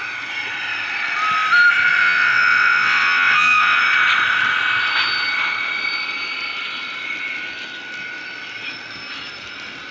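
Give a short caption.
Model-railway DCC sound decoder (LokSound 5 with an ES1 electric locomotive sound file) playing through the model's small speaker as the train passes. Its electric-locomotive sound runs as a steady high whine.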